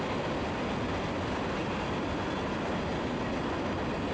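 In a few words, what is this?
freight train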